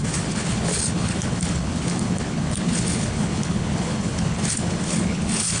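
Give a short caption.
Dry leaf litter crackling in scattered light ticks and rustles over a steady low hum.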